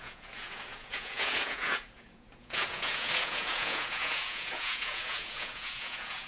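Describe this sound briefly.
Gritty back-and-forth rubbing on the frosted glass slab used for grinding pigments. It starts lighter.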